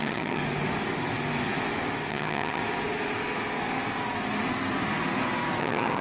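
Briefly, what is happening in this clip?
Heavy truck's engine running hard as its wheels spin on snow.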